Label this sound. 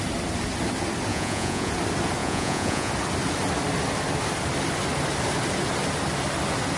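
waterfall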